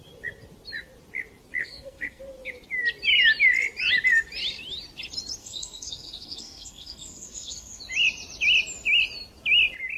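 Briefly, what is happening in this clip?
Songbirds chirping and trilling faintly: quick runs of high notes and short rapid trills with brief pauses between them.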